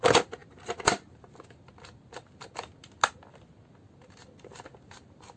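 Sharp plastic clicks and knocks as a battery pack is pushed onto and worked into the handle of a cordless drill, loudest in the first second and again about three seconds in. No motor runs: the rebuilt pack does not power the drill.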